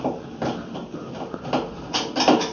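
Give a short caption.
Screwdriver undoing the rear screws that hold a washing machine's inlet solenoid valve to the back panel: irregular clicks and short scrapes of the screwdriver on the screws.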